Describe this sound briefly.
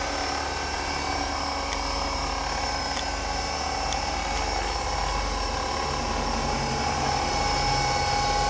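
Electric Align T-REX 450 RC helicopter spooling up.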